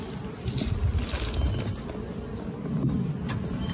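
Honeybees buzzing steadily around an open bee yard hive, with a low rumble in the first half and a single sharp knock about three seconds in as the hive lid is handled.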